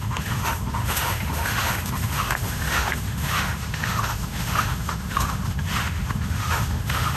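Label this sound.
dog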